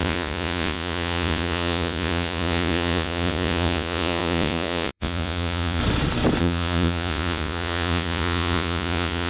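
High-voltage arc burning steadily at a power-line pole crossarm: a continuous electrical buzz with dense crackling and hiss. The sound drops out for an instant about four and a half seconds in.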